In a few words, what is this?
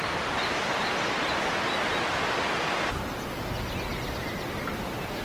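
stream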